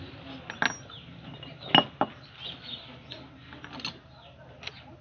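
A handful of short metallic clicks and clinks as the parts of a small 12-volt DC water pump are handled and pulled apart; the loudest knock comes about two seconds in.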